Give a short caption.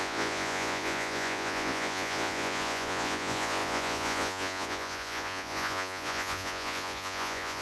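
Steady rain falling.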